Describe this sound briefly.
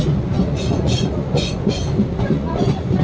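Passenger train running, heard from the open doorway of a coach: a steady rumble of wheels on rail with the clickety-clack of wheels over rail joints and many short, irregular clicks.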